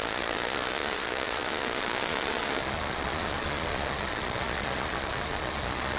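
Heavy rain pouring down in a steady hiss. About two and a half seconds in it takes on a deeper rumble and a brighter hiss.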